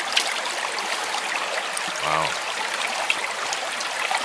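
Steady rushing of water: a shallow creek running while cups of water are poured into the funnel of a plastic salmon-egg planting pipe and trickle down into the streambed gravel.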